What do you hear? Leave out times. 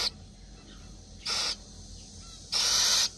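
Fledgling Asian koel giving about seven harsh, hissing begging calls at irregular intervals with its red mouth held open, begging to be fed rather than pecking the fruit itself.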